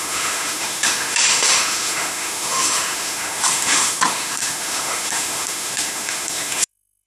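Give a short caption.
Scattered, irregular sharp clicks and ticks from a hot pressure-cooker pot with panch phoron seeds toasting in it and a spoon adding mustard oil.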